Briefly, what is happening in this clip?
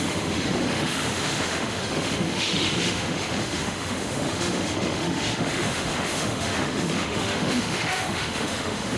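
A loaded freight train's hopper cars rolling past close by: steady wheel-on-rail rumble and clatter with repeated clicks, and a few short wheel squeals.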